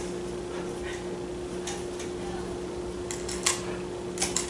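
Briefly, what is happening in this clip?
A few sharp, light clicks and ticks.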